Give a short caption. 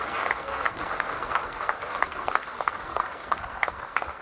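Crowd applauding.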